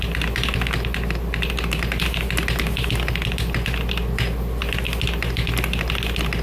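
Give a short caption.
Fast typing on a Gerald65 mechanical keyboard with an acrylic case and acrylic plate, sitting on a desk mat. The lubed linear switches (Tecsee Blue Velvet alphas, Gateron Red Ink modifiers) under Infinikey keycaps clack in a quick, continuous stream, with a few brief pauses.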